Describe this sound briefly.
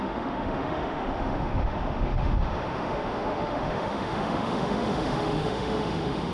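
Heavy road traffic passing, with the steady rumble of truck engines and tyres.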